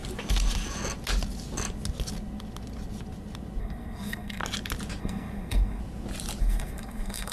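Trading card packs and cards being handled: wrappers rustling and tearing, with scattered sharp clicks and taps, the loudest about a second in.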